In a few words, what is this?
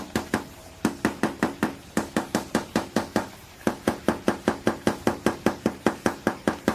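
hammer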